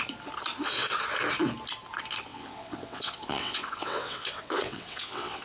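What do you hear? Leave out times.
Close-miked eating sounds of steamed buffalo-meat momos being chewed: wet lip smacks, tongue clicks and chewing.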